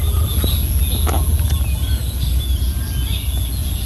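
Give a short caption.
Birds chirping and twittering in many short high calls throughout, over a steady low rumble, with a couple of sharp clicks.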